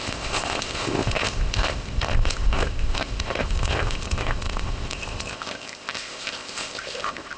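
Dog eating dry kibble from a plastic bowl: a quick run of crisp crunches as it chews, stopping abruptly about five seconds in.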